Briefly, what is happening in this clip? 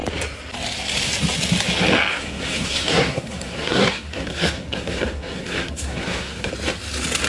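Close-up biting and chewing of humidifier frost: many crisp, irregular crunches following one another as mouthfuls of frost are bitten through.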